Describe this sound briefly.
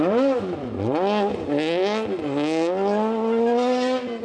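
Rally car engines revving hard, the pitch climbing and dropping again and again through gear changes, in four separate passes that each cut off abruptly.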